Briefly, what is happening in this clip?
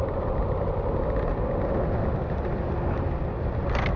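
Yamaha XMAX scooter's single-cylinder engine running at a steady cruise under a dense low rumble of wind and road noise.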